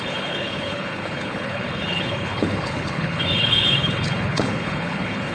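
Steady low rumble of background road traffic, with faint high tones coming and going and two short sharp clicks, about two and a half and four and a half seconds in.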